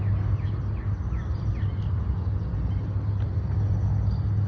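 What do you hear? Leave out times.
A steady low hum under faint, scattered bird chirps.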